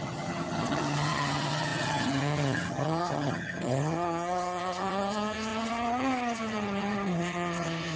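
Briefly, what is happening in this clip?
Autobianchi A112 rally car's four-cylinder engine revving hard, its pitch climbing and dropping over and over as the car accelerates and slows through a tight cone course.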